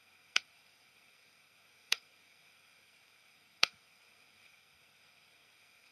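Three single computer mouse button clicks, about a second and a half apart, over near silence.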